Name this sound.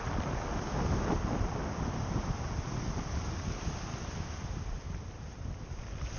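wind and surf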